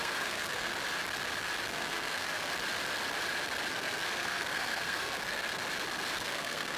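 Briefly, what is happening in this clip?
Flex-wing microlight trike's engine and propeller running steadily in level cruise, one unchanging high drone over a constant rush of open-cockpit airflow.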